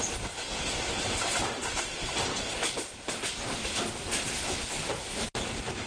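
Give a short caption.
Passenger train running at speed, heard from inside the carriage: a loud, steady rumble of wheels on the rails, with the clatter of the wheels passing over rail joints.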